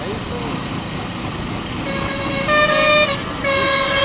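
A vehicle horn honks twice, the first note a little over a second long about two seconds in, the second starting just before the end. Underneath is the steady rumble of wind and road noise from a moving motorcycle.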